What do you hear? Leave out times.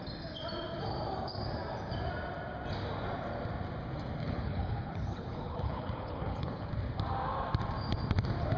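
Basketball game play in a reverberant gym: the ball bouncing on the hardwood court, sneakers squeaking in short high squeals, and players' voices calling out.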